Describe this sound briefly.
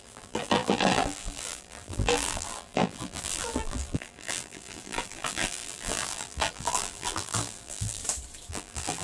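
Unpacking a flat-packed wooden furniture kit from its cardboard box: plastic wrapping crinkling, cardboard rustling and wooden boards knocking against each other in irregular handling noises.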